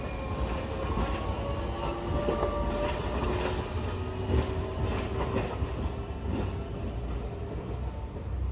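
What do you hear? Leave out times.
Hiroden 3950-series Green Liner articulated tram running over street track.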